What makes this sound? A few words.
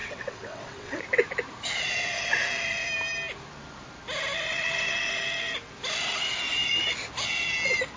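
raptor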